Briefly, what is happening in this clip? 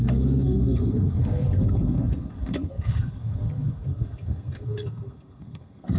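Ambulance engine running, heard from inside the cab as it drives in at low speed.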